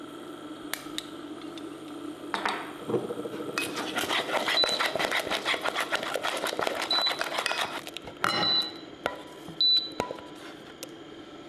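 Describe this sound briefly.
A spatula and spoon scraping and stirring scrambled eggs against the sides and bottom of a stainless steel saucepan, a rapid run of small scrapes and clicks in two spells with a quieter stretch between, over a steady low hum.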